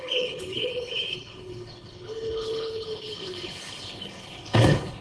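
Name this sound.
knocks, birds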